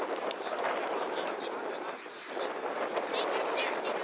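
Indistinct shouting and calling from rugby league players and spectators out on the pitch, with no clear words, going on throughout and with a few higher calls near the end.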